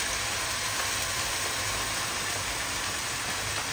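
Chicken deep-frying in a wok of hot oil: a steady sizzle.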